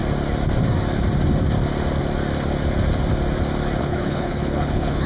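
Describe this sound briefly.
Steady low droning hum with faint, unclear voices of people at times.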